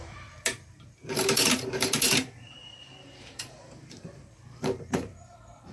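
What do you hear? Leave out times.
Shoe-repair patcher sewing machine stitching through a bag handle.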